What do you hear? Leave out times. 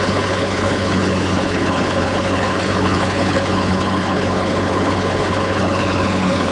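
Belarus 510 tractor's diesel engine running steadily under load, driving a wheat thresher, with the thresher's drum and blower turning along with it. The sound is a loud, even hum that holds a constant pitch throughout.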